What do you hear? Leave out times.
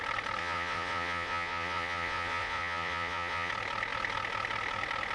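Ford 7.3 L IDI V8 diesel idling, warming up from a cold start after sitting about a week. Close to the belt-driven alternator it has steady high-pitched tones.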